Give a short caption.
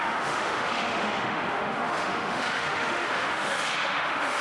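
Ice hockey play: a steady scraping hiss of skates on the ice, with sharp clacks of sticks and puck scattered through, about a dozen in all.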